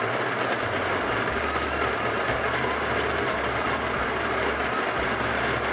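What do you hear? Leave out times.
WPM Welhome Pro ZD-10T electric conical burr grinder grinding coffee beans, a steady motor-and-burr whir. Coffee is being run through to season the burrs after a grinder-cleaning tablet.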